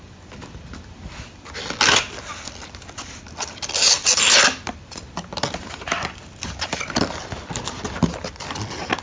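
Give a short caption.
Cardboard toy-train box being opened by hand: the seal tape sliced and torn in sharp bursts.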